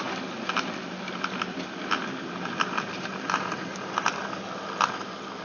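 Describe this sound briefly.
OO gauge model train of coaches and goods wagons running past, its wheels clicking irregularly over the rail joints and pointwork, over a steady low hum.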